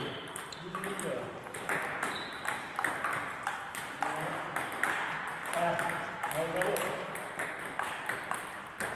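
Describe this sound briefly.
Table tennis balls clicking on paddles and tables in rallies, many quick hits in irregular succession, with voices in the background.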